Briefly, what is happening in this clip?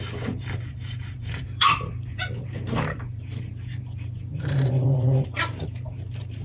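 Boston Terrier puppies play-growling.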